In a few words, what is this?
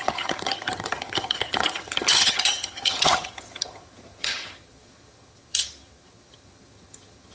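zipper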